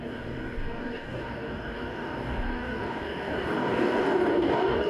Sound effects > Vehicles
Tram00051623TramApproaching
Tram approaching the recording device. Recorded during the winter in an urban environment. Recorded at Tampere, Hervanta. The recording was done using the Rode VideoMic.